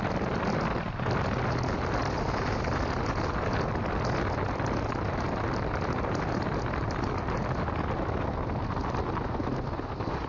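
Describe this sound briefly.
2006 Mini Cooper S being driven: steady engine hum and road noise, with wind rushing over the microphone.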